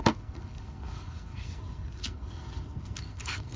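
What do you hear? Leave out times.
Sponge wiping a wet car body: a few short rubbing and scuffing noises.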